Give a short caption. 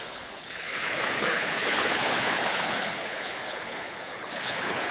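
Small waves washing onto a sand and pebble beach.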